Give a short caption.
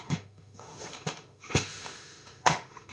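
Plastic DVD cases being handled: a handful of sharp, irregular clacks and knocks as a case is turned over and moved in the hand.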